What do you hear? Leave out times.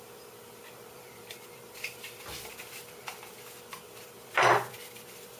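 Scattered light clicks and clatter of small 3D-printed plastic puzzle pieces being handled and fitted together.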